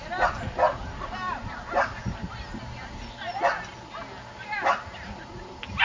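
Dogs yipping and barking in short, separate calls, about six over a few seconds.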